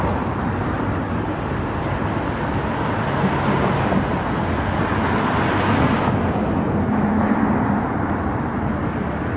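City street traffic: road vehicles passing, a steady wash of tyre and engine noise that swells twice, the second pass ending sharply a little past halfway.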